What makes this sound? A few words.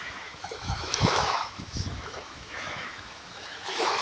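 sea waves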